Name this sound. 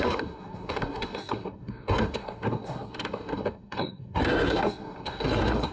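sewing machine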